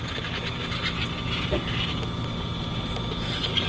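A steady engine hum with a thin, steady high whine above it.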